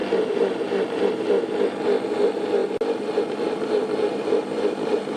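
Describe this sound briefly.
Electric mixer-grinder running steadily, blending chopped dragon fruit with sugar and milk into a milkshake.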